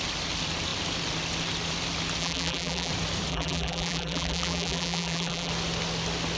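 Steady rain falling, an even hiss with a couple of faint drop ticks, over a faint steady low hum.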